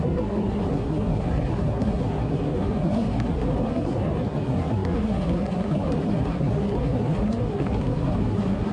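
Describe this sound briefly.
Airbus A320 engines at takeoff thrust heard inside the cabin: a loud, steady noise with a deep rumble through the takeoff roll and initial climb.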